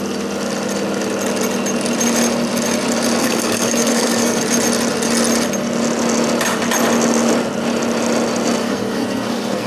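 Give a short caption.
Benchtop vertical milling machine running.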